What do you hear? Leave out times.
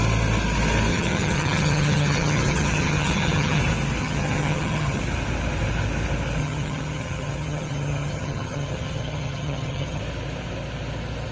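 Kubota MU5502 4WD tractor's four-cylinder diesel engine running steadily as it pulls a rotavator through a flooded paddy, with water and mud churning.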